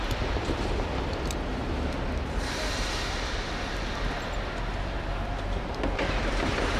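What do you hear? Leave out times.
Petrol-powered rope ascender running steadily as it hauls the climber up the rope.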